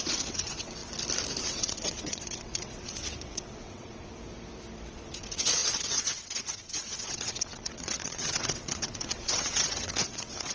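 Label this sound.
paper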